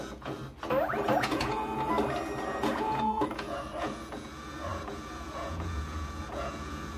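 Smart-31 PVC ID card printer running through a print job: its small motors whir and its mechanism clicks as it feeds a card, with a sharp knock at the very start.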